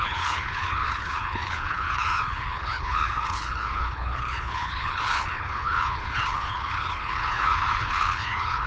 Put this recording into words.
Arasaki Crane Centre ... Izumi ... calls and flight calls from white naped cranes and hooded cranes ... cold sunny windy ... background noise ... Telinga ProDAT 5 to Sony Minidisk ... wheezing whistles from young birds ...